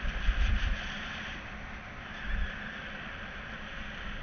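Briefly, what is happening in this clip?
Wind rushing over the microphone of a camera on a moving bicycle: a steady hiss.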